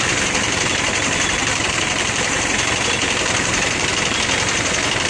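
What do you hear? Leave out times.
Heavy diesel engine idling steadily with a fast, even clatter.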